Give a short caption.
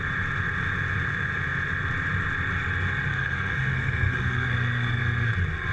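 Motorcycle engine running steadily at road speed under a strong rush of wind, heard from a camera mounted on the bike; the engine note shifts a few times.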